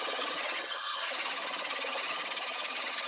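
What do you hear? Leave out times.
Burr-edged ring-cutting blade, held in a wooden guide block set at 55 degrees, scraping an angled groove into the face of a wooden disc spinning on a lathe.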